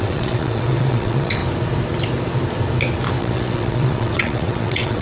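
Close-miked mouth sounds of eating ice cream off a spoon: wet smacks and about eight short clicks, scattered unevenly, over a steady low hum.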